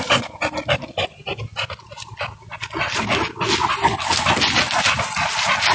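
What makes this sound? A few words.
dog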